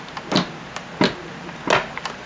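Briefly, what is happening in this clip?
Thick white slime with cereal pieces and sprinkles being squeezed and stretched by hand, making about a dozen sharp pops and clicks at irregular intervals.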